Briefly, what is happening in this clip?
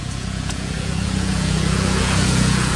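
A motor vehicle passing by.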